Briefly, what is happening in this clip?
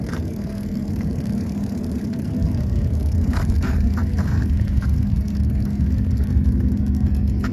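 Wind buffeting the microphone and bike tyres rolling over brick pavers, a steady low rumble.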